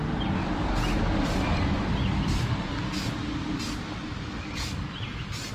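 Aerosol can of Rust-Oleum automotive primer spraying in short hissing bursts, about six of them roughly a second apart, as a second coat goes on. Birds chirp faintly in the background over a low steady rumble.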